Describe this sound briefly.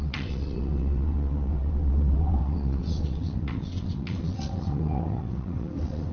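Chalk scratching and tapping on a chalkboard in clusters of short strokes as a line is written, over a steady low rumble in the room.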